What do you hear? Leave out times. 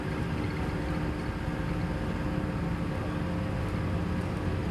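McDonnell Douglas MD-90 jet heard from the cabin at takeoff thrust, a steady whine from its rear-mounted IAE V2500 turbofans over the heavy rumble of the takeoff roll.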